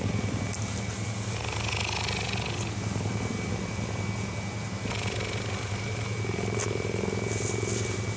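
Cheetah purring steadily while grooming, a continuous deep rumble with a rapid fine pulse, and a few soft clicks over it.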